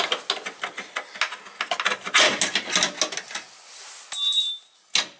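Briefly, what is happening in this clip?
Bursts of metallic clattering, clicking and scraping from hand tools and parts of a Beckett oil burner being taken apart for servicing.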